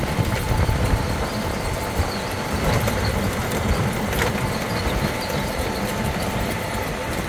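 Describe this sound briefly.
A golf cart rolling over paving stones, heard from its rear seat: a steady rumble of tyres and cart with wind buffeting the microphone.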